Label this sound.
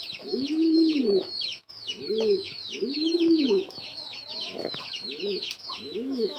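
pigeon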